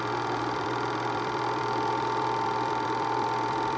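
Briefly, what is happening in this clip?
Home-movie film projector running: a steady mechanical whir with a constant high-pitched hum.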